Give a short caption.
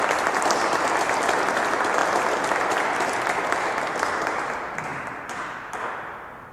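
An audience applauding steadily.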